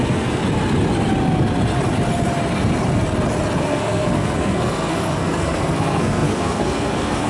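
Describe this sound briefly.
Go-kart engine running hard over a loud, steady rush of noise.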